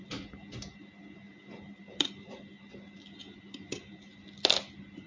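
Kitchen knife cutting through the hard rind of a whole yellow pumpkin, making scattered cracks and crunches as the skin splits. There is a sharper crack about two seconds in and a louder one near the end.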